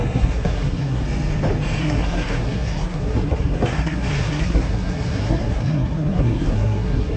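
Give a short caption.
White Pass & Yukon Route passenger train rolling along the track: a steady rumble and clatter of wheels on the rails, heard from the car's open platform.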